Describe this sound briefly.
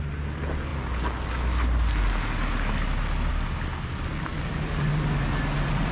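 Cars passing on a wet, slushy street, their tyres hissing on the road and swelling as they go by, with a low rumble of wind on the microphone.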